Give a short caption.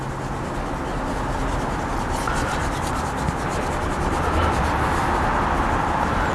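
Dry barbecue rub shaken from a shaker bottle onto a slab of pork belly: a steady sandy hiss of granules with faint rapid ticks, slowly growing louder.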